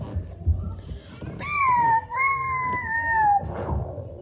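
Two long, howl-like whining calls, one straight after the other, each sliding slowly down in pitch; the second is the longer. A soft thump comes shortly before them.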